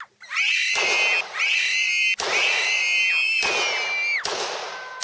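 Shrill, high-pitched squealing tones over a dense hiss, broken by several sharp cracks, in chopped layered segments.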